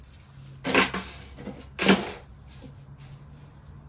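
Costume jewelry being handled, giving two short clacks about a second apart with a few fainter ticks.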